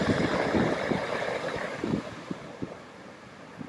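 Wind buffeting the microphone over the wash of ocean surf, loudest at first and easing off about three seconds in.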